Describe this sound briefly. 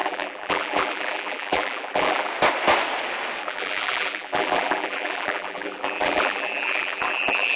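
Many fireworks and firecrackers going off at once: a constant crackle and rumble from all around, broken by frequent sharp bangs at irregular intervals.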